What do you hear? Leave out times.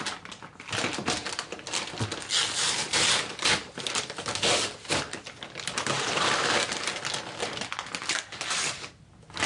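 Plastic packaging rustling and crinkling as a poly mailer and a clear plastic bag are handled, mixed with light clicks and taps of boxes on a desk.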